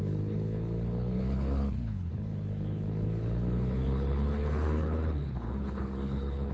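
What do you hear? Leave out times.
QJ Motor SRK 400 parallel-twin motorcycle engine and exhaust accelerating through the gears. The pitch climbs, drops at each of three upshifts and climbs again.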